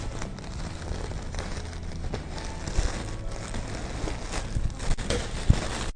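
Plastic courier mailer bag crinkling and rustling in irregular crackles as it is handled and cut open.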